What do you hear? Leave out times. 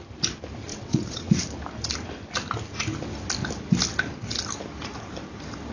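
Close-up eating sounds of rice and goat head curry eaten by hand: irregular wet mouth smacks and chewing clicks, a few sharper ones standing out.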